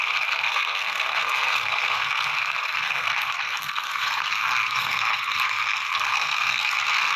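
Plastic toy tractor-dumper pushed by hand over rough concrete, its wheels and toy gearing giving a steady whirring rasp.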